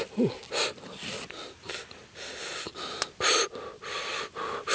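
A person sucking and slurping snail meat out of the shells: a run of short, sharp sucking sounds, a few each second, with a brief falling vocal sound about half a second in.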